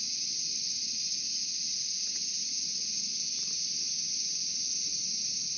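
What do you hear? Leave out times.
Steady high-pitched drone of an insect chorus.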